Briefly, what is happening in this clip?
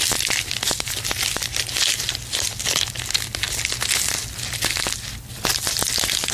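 A flock of flamingos honking.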